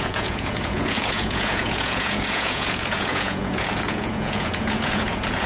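A plastic bag of cotton pads being handled, crinkling and rustling in a quick run of crackles that is densest about two to three seconds in.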